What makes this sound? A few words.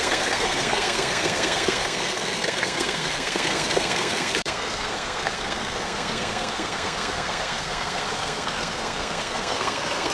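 stream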